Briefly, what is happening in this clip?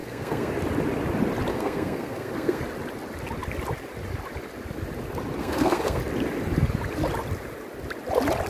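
Wind buffeting the microphone over shallow water lapping and swirling around a wader's legs.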